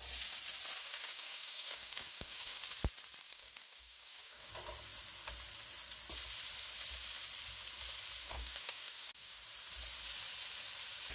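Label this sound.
frying pan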